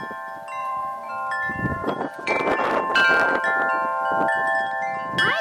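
Wind chimes ringing, many metal tones struck at irregular moments and overlapping as they ring on, with some wind noise. Just before the end, a short animal cry rises and falls in pitch.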